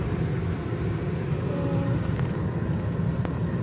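Steady low rumble of a diesel pickup truck, heard from inside the cab.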